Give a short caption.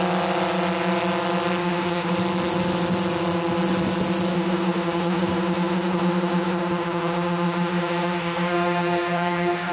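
Steady hum of a DJI S900 hexacopter's six rotors in flight, a stack of level tones with a thin high whine above.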